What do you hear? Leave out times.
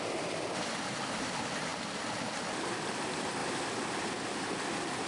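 Steady rush of a mountain stream.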